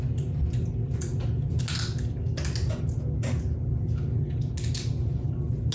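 Snow crab leg shells being cracked and picked at close range: irregular sharp cracks and crunchy clicks, several a second, the loudest about two seconds in. A steady low hum runs beneath.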